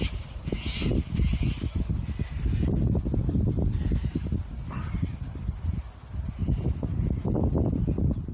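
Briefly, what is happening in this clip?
Wind buffeting the microphone in uneven gusts.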